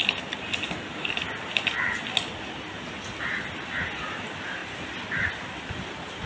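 Beer poured from a glass bottle into a steel bowl of cake batter, a low, uneven splashing. A bird gives about six short, harsh calls in the background, like a crow's caws.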